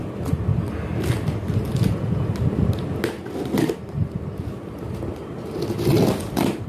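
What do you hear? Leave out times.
Handling noise from a fishing rod being taken out and handled: irregular rustling, clicks and light knocks, a few of them louder.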